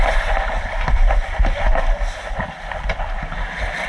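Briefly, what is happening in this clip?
Water rushing along the hull of a sailing yacht under way, with wind rumbling on the microphone.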